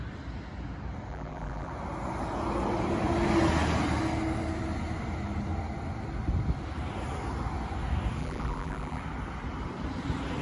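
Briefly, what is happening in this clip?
Passing road traffic.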